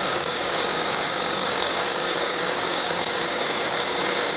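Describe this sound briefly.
Table saw running steadily with a high, even whine while shallow passes are made to clear a hinge mortise in a wooden box lid.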